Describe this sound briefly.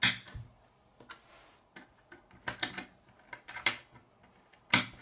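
Plastic K'nex rods and connectors clicking and knocking against each other and on a wooden tabletop as they are handled and fitted together.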